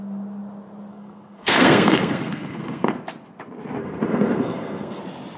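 A small signaling cannon fired once by its lanyard: a single very loud boom about two seconds in, followed by a long rumbling echo that dies away. A steady low hum is heard before the shot.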